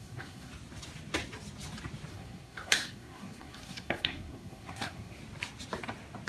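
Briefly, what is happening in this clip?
A quiet room with a low hum and a few faint, irregular clicks and rustles: footsteps on a tiled floor and a sheet of paper being handled.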